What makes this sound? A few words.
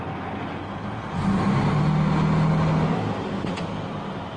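truck engine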